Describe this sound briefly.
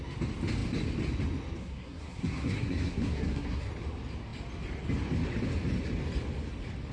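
Empty freight wagons of a pulp train rolling past at speed.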